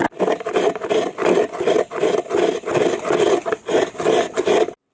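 Coconut being grated: rhythmic rasping scrapes, about two strokes a second, that stop abruptly near the end.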